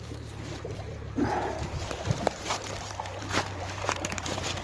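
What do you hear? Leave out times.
Shallow stream water sloshing and splashing as freshly dug wild shallot plants are swished and rinsed in it by hand.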